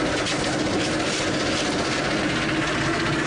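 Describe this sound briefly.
Antique steam traction engine running steadily under belt load, its exhaust chuffing in rapid beats.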